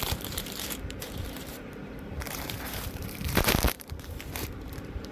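Clear plastic packaging around folded suits crinkling and rustling as the packets are handled, with a louder crackle a little past halfway.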